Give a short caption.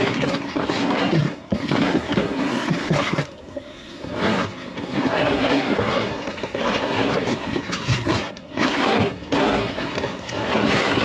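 A black plastic unhooking mat being dunked and swished in river water to wet it: water sloshing and splashing with the wet mat rustling.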